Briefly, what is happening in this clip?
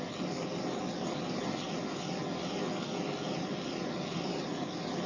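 Blow lamp burning steadily as its flame is played over an aluminium gearbox casing to warm it gently before new bearings are fitted.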